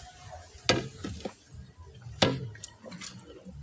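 A long bar striking a split rock twice, two sharp ringing knocks about a second and a half apart, with a few lighter knocks of stone in between and after.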